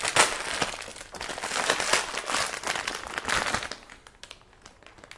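Plastic packaging crinkling and rustling as it is handled, loud and crackly for about four seconds, then dropping to a few quieter clicks and rustles.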